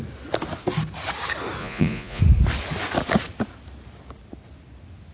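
A person's footsteps and scuffs: a run of irregular knocks, the loudest a low thump about two and a half seconds in, growing quieter for the last second or two.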